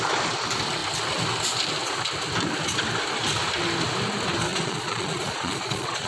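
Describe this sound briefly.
Engine of a concrete mixer and bucket hoist running, with scattered knocks and rattles.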